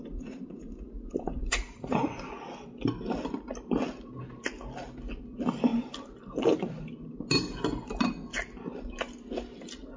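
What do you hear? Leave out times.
A person eating soup: chewing and mouth sounds, with a metal spoon clinking now and then against a glass bowl.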